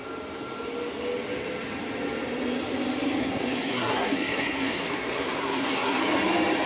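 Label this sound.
train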